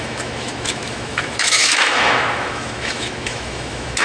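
Tools being handled and set down on a concrete floor: a cordless impact wrench and a plastic socket case clacking. There is a loud clatter about two seconds in and two sharp knocks near the end, each echoing in a large shop.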